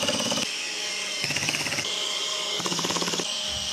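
Cordless drill-driver running in spells, driving screw-in dowels into a particleboard panel, with spells of rapid, even ratcheting clicks typical of the torque clutch slipping as each dowel seats.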